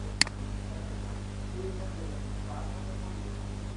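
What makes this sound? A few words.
computer mouse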